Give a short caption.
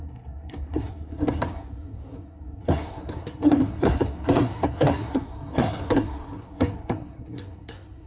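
Bertazzoni oven door being fitted onto its hinges.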